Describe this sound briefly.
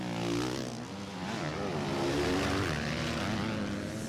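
Motocross bikes' engines revving hard, the pitch climbing and dropping over and over as the riders work the throttle and shift.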